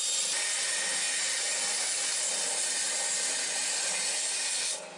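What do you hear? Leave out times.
Small benchtop bandsaw cutting through a thin template sheet, a steady hiss of the blade in the cut.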